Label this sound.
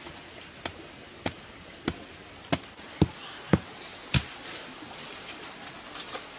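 wood knocking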